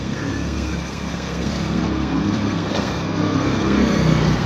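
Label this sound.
motorcycle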